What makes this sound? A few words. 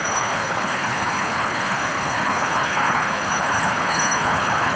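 traffic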